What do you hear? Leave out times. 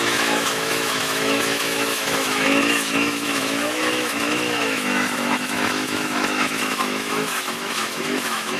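Petrol brush cutter's small engine running at high revs while it cuts dry grass and weeds, its pitch rising and falling over and over as the throttle is worked.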